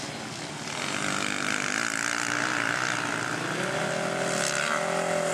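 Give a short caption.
Racing quad (ATV) engines revving, their pitch rising and falling with the throttle.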